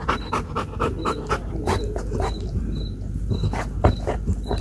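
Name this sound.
dog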